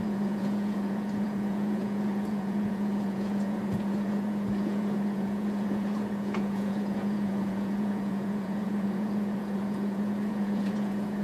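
A steady low hum with a hiss behind it, and a few faint taps of a knife against a plastic cutting board as raw fish is sliced.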